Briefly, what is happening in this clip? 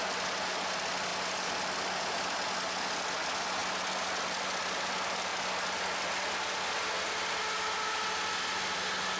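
Kubota ARN460 combine harvester's diesel engine and machinery running steadily while it harvests rice.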